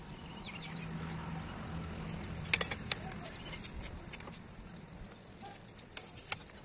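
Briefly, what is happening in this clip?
Scattered sharp metal clicks and clinks of a flat steel bar being worked around the pipe dies and bearing roller of a homemade bar bender.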